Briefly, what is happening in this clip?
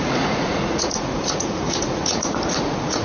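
Barber's scissors snipping short hair over a comb.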